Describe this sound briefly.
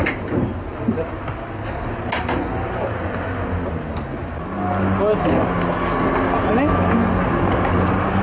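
City street sounds: a tram at a stop, indistinct voices and traffic.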